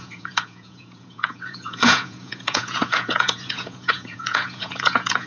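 Metal packaging clips being worked off a plastic model horse: a loud sharp snap about one and a half seconds in, then a run of small clicks and crackles.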